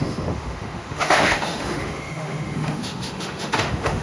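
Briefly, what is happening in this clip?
Peterbilt 320 automated side-loader garbage truck emptying curbside carts: the engine runs steadily and revs up with rising whines as the hydraulic arm lifts, and there are several loud bangs as carts are shaken out into the hopper and set back down.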